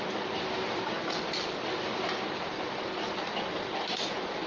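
Light plastic clicks of a battery pack being slotted into a Canon EOS 700D's battery compartment and the camera being handled. There are a few short clicks, the loudest about four seconds in, over a steady fan hum.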